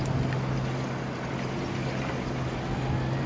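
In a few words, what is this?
engine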